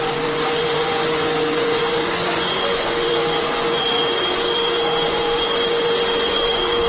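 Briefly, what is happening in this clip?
2014 Hoover WindTunnel 2 Rewind (UH70825) upright vacuum cleaner running on a rug, with a steady motor whine.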